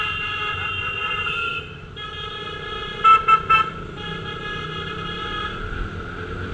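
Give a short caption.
Riding a KTM RC 200 through traffic: the motorcycle's single-cylinder engine runs steadily under wind noise.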